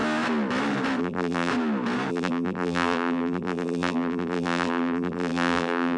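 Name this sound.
motorcycle engine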